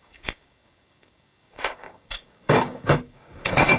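Channel-lock pliers working an old flow regulator out of a brass pipe fitting, metal on metal: a few faint clicks, then louder sharp metallic clatters near the end.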